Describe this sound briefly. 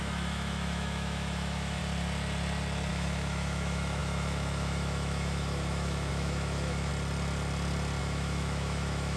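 Generac Power Surge 7550 EXL portable generator's engine running steadily at constant speed after a remote-switch start.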